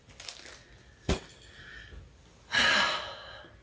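A sharp click about a second in, then a breathy sigh near the end that fades out.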